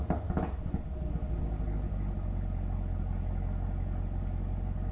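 2023 Camaro ZL1's supercharged LT4 V8 on its factory exhaust, just started: a few uneven pulses in the first second, then a steady idle.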